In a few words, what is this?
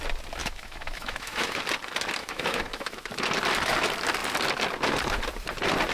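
rustling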